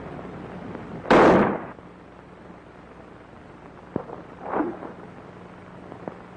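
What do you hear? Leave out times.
Horses galloping on hard ground.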